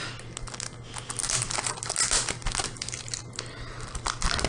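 Plastic shrink-wrap being torn and peeled off a CD box set by hand: crinkling film with sharp crackles, the loudest about one and two seconds in.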